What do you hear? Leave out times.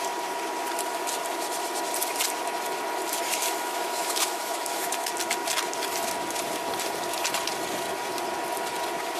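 Soapy wash mitt rubbing over a car's painted body panels.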